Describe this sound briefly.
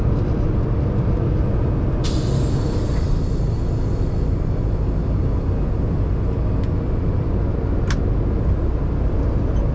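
Paccar MX-13 diesel engine of a Kenworth T680 semi truck running steadily under way, heard from inside the cab with road noise.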